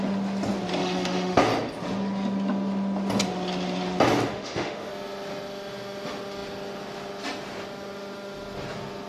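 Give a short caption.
Fly ash brick-making press running.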